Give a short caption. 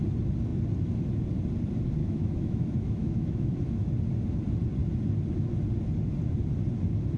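Steady low rumble of an Emirates Airbus airliner's engines and airflow, heard from inside the cabin at a window seat as the plane climbs after take-off.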